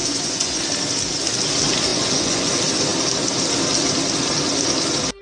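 Stir-fried pumpkin cubes sizzling steadily in a frying pan, with a spatula stirring them at first. The sizzle cuts off suddenly about five seconds in.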